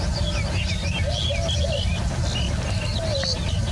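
Birds chirping: many short high chirps, with a few lower whistled notes among them, over a steady low rumble.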